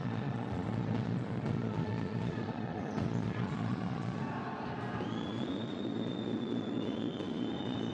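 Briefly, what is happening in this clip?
Sound of futsal play on a wooden indoor court: the ball kicked and bouncing, with players shouting, echoing in a large hall.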